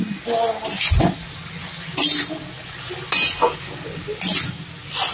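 Spatula scraping and turning cabbage in a metal wok, in a series of short, separate strokes about once a second.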